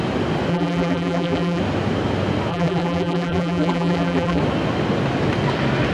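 Steady ballpark crowd murmur from the stands, with one short pop about four seconds in as the pitch hits the catcher's mitt.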